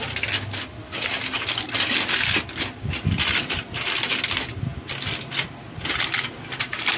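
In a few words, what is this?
aluminium foil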